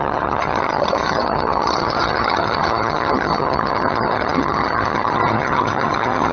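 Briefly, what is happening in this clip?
Steady rush and gurgle of flowing stream water, with a few faint short ticks and small splashes scattered through.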